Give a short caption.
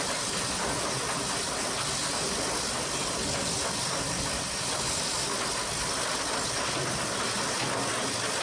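A steady hiss of noise, strongest in the high end.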